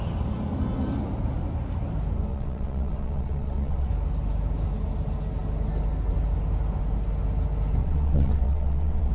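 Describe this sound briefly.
Vehicle running steadily under a continuous low rumble, with several steady engine or motor tones.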